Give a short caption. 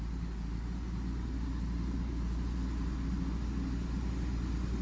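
Shacman F3000 dump truck's diesel engine running as it drives, heard from inside the cab.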